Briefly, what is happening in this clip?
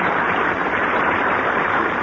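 Steady noise of a large crowd, starting after a brief silent gap.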